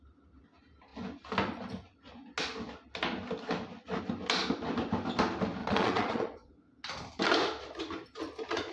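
Thin plastic water bottle crinkling and crackling in irregular bursts as it is cut open with a knife and handled. There is a brief pause about six and a half seconds in.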